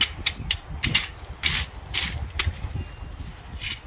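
A rake's tines scraping and dragging through wet concrete in quick, irregular strokes, several a second, as the concrete of a footing is spread and levelled.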